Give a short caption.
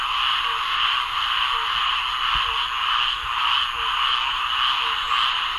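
Recorded Florida swamp ambience: a dense, steady chorus of frogs, with a faint low call repeating at an even pace beneath it.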